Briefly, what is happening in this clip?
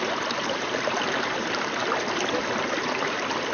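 Shallow stream running over rock ledges.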